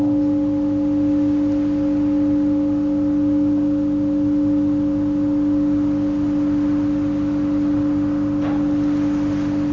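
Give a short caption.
Large Buddhist bowl bell (keisu) ringing on with a long, steady hum of a few pure tones after the chanting stops.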